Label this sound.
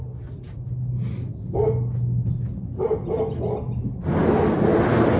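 dog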